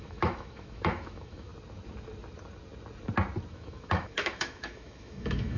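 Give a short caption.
Knife knocking on a wooden cutting board while slicing a block of tofu.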